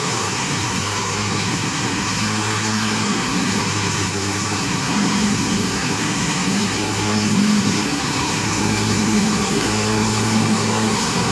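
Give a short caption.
Altoz zero-turn riding mower's engine running steadily under load with the blades cutting tall grass, its hum swelling and easing slightly.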